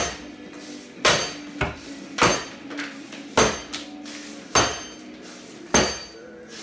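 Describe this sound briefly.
Axe chopping a tulip poplar standing block.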